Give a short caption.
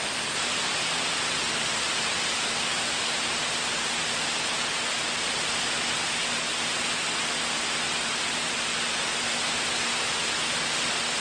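Steady cabin noise of an aircraft in flight: an even rush of air and engine noise with a faint low hum.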